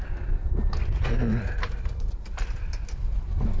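Footsteps on a paved yard, a few scattered clicks, over a steady low rumble of wind and handling on the microphone, with one brief hesitant 'um' spoken.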